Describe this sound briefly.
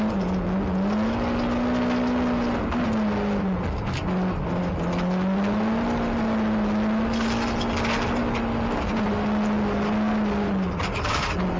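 Group A rally car engine under hard load, heard loud from inside the cabin: the revs climb and drop again and again as the driver shifts up and down through the gears. Road and gravel noise underneath, with a few sharp clatters.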